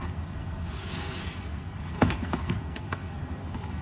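Giant bullfrog snapping up crickets on a tiled floor: a few sharp taps and clicks, clustered about two to three seconds in with one more near the end, over a steady low hum.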